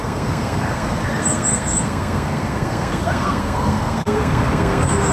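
Outdoor park ambience: a steady low rumble of distant traffic, with a small bird's high chirps in quick groups of two and a half, about one and a half seconds in and again near the end. From past the middle, a pigeon's low hooting coos repeat.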